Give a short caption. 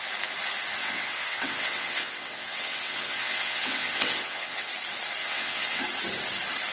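Chopped water spinach sizzling in a metal wok, a steady frying hiss.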